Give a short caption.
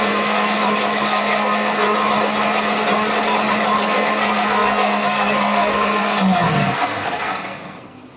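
Electric mixer grinder (mixie) running steadily, grinding chutney.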